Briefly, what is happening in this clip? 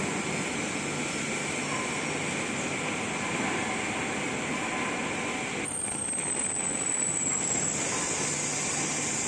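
LPG cylinder airtightness testing line running.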